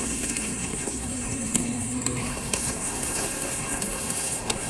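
Boer goats moving about a pen: scattered light hoof clicks over a steady high drone and a low hum, with a short pitched call near the end.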